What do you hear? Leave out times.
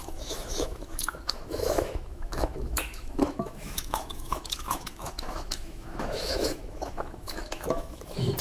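Close-miked wet chewing and mouth smacking of stir-fried noodles in meat sauce, a steady run of small clicks.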